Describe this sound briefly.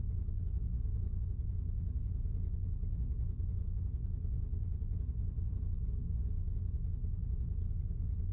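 Ford Falcon GT's V8 engine heard from inside the cabin, a steady drone while driving along the road.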